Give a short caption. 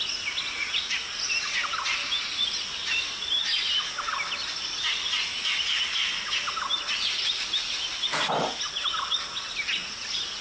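Small birds chirping and singing over a steady background hiss.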